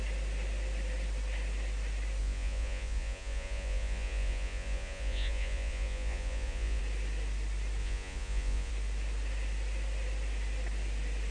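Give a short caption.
Fishing boat's engine running steadily, a constant low drone with hissing noise over it.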